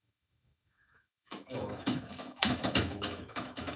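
A livestream audio dropout: dead silence for about a second and a half, then the sound cuts back in abruptly as an indistinct, garbled jumble of clicks and noise.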